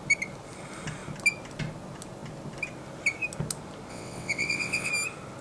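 Marker squeaking and tapping on a writing board as a word is written: a run of short, high squeaks and light ticks, with one longer squeak near the end.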